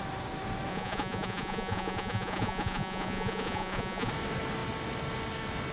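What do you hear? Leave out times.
Electric motor and propeller of a small FPV model aircraft heard from the onboard camera.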